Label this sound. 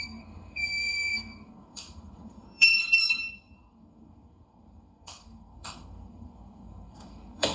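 scooter beeper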